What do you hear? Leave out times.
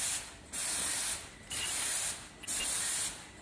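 KN95 mask-making machine running.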